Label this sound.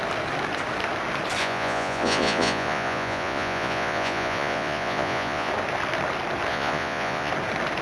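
door knock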